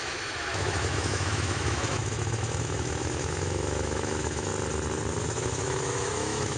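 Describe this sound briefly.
Light Super Stock pulling tractor's turbocharged diesel engine.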